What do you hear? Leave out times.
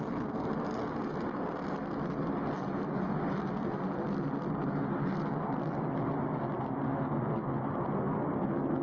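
Steady, unbroken engine noise of a running vehicle, loud and even, with a faint hum under it.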